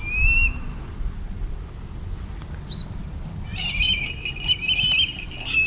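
High-pitched calls from a Harris hawk: one short call that rises and then holds near the start, then a longer run of wavering, whining calls from about halfway in, as the hawk flies in to the glove. A low rumble of wind on the microphone runs underneath.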